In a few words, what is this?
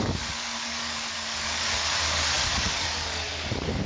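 angle grinder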